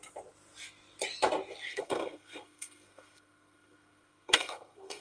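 Metal spatula scraping and clinking against a metal kadai while stirring amaranth greens with chopped vegetables. The strokes come in short clusters, with a quiet second before the loudest strokes near the end.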